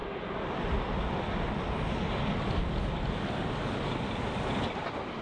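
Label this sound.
train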